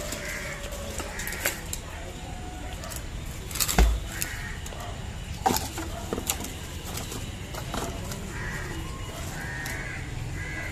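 Crows cawing now and then, short harsh calls, over the light scuffling of puppies playing among dry coconut husks. A sharp knock with a low thump about three and a half seconds in is the loudest sound, and another click follows about five and a half seconds in.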